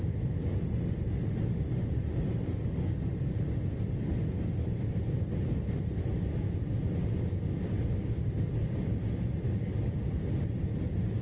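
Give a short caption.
Steady cabin noise inside a Boeing 747-8 airliner in flight: an even, low rumble of engines and airflow with no change in level.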